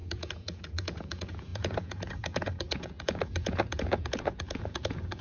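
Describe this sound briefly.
Hand-lever grease gun pumped into an ATE brake caliper, with rapid, uneven metallic clicking of the lever and pump, to force the caliper piston out of its bore with grease pressure.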